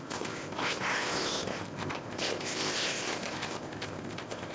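Heavy sewn open-mouth paper sack being cut open with a knife and a flap of its paper pulled back, making irregular crackling and crinkling with scattered sharp clicks.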